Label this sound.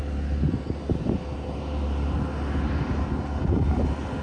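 truck engine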